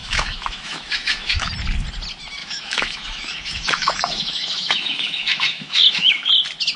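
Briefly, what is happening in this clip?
Many small forest birds chirping and trilling on all sides.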